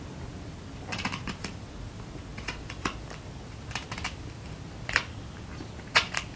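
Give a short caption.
Kitchen knife cutting and peeling the firm rind off pumpkin slices.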